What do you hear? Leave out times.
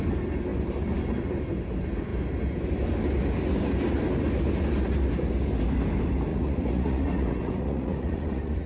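Freight train cars rolling past at close range: a continuous rumble of steel wheels on the rails, with clicks of wheels over the rail joints.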